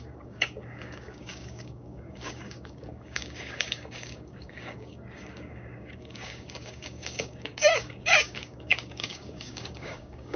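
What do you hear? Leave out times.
Mouth sounds of eating a frozen freeze pop.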